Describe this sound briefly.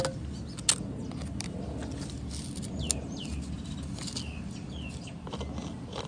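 Small clicks and scrapes of a screwdriver and metal parts as an angle grinder's gear head is unscrewed and taken off, with birds chirping.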